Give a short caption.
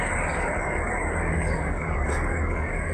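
Intermodal container freight train passing close by at speed: a steady rumble and clatter of wagon wheels on the rails.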